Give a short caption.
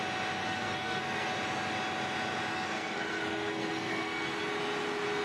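Greaves Cotton 500 kVA 12-cylinder diesel generator engine running steadily at 1500 rpm during a load test: a loud, even drone with several steady whining tones over it.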